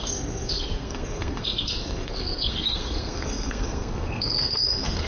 Soundscapes > Nature
Forest. Birds. Rain. Light rain
Birds, Forest, Rain